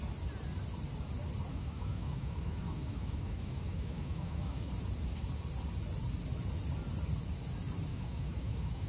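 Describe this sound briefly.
Steady, high-pitched drone of a summer cicada chorus over a low background rumble.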